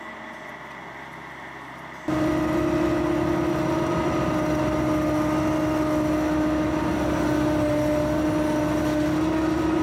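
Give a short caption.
Bobcat skid-steer loader's engine running steadily as it holds up a heavy load, with a steady hum.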